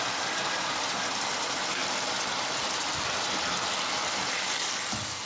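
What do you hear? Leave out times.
Minced meat and chopped onion sizzling in hot fat in a stainless steel frying pan, stirred and turned with a silicone spatula.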